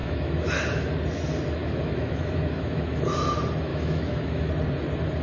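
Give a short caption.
A steady low rumbling hum.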